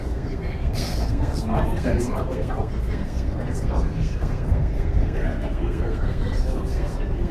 Binaural recording of a tram ride from Bouffay to Chantiers Navals station.
recorded with Soundman OKM + Sony D100
sound posted by Katarzyna Trzeciak
France métropolitaine, France, August 2019